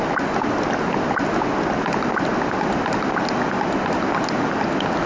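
Water running and bubbling in a steady stream, with many small scattered plinks of droplets.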